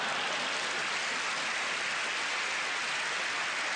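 Large theatre audience applauding in a steady, dense wash of clapping.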